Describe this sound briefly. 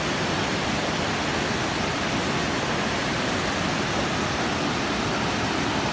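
Waterfall pouring over granite into a rock pool: a steady, even rush of water.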